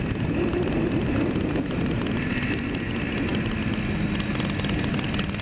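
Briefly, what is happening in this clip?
Yamaha RD400's air-cooled two-stroke parallel twin running steadily on the move, heard from the rider's helmet with wind rush over the microphone. The engine note drifts up and down a little with the throttle.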